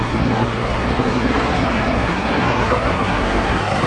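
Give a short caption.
Double-decker bus engine running steadily as the bus pulls away and turns, with a low engine hum under a noisy wash of street sound.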